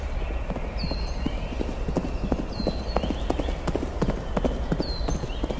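Horses' hooves clip-clopping in an uneven patter of knocks, with three short, high, falling chirps over it; the sound cuts off abruptly near the end.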